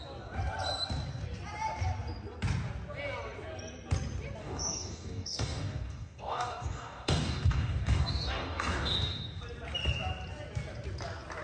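Volleyball rally on a hardwood gym court: the ball is struck sharply several times by players' hands and forearms, every second or two, with short high sneaker squeaks on the floor between hits, all ringing in the large hall.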